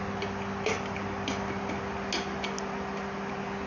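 A few short, sharp clicks and taps as hands work the lid of a small glass storage jar with a rubber seal, the two loudest a little under a second and about two seconds in. A steady low hum runs underneath.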